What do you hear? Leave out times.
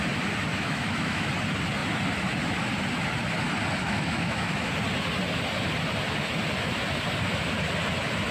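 Waterfall about ten metres high, pouring steadily: an even, unbroken rushing noise.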